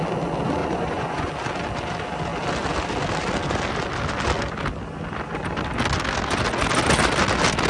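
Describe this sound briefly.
Center-console motorboat under way across open water: wind buffeting the microphone over the rush of water along the hull and the running boat motor.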